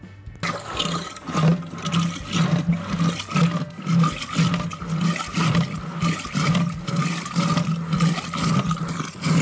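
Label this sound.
butter churn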